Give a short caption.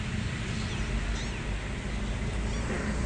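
Steady low outdoor rumble.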